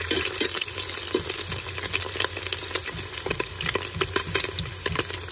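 A metal spoon stirring and scraping against a stainless steel pot, with frequent sharp clicks, while sliced onions and garlic sizzle in hot oil.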